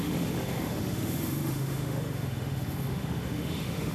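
Motorcycle and minibus engines running in slow street traffic: a steady, low engine hum with no single vehicle standing out.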